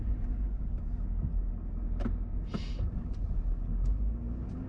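Steady low road and engine rumble inside the cab of a pickup truck on the move. A few light clicks and a short hiss just before three seconds in.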